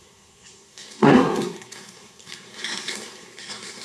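A single heavy thump about a second in, then soft rustling and shuffling of items being handled in a duffel bag, growing toward the end.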